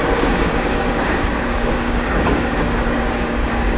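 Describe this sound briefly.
Meitetsu 1030 series limited-express electric train running at speed, heard from the deck of the car, on running gear reused from the 7500 series Panorama Car. Steady rumble of wheels and motors.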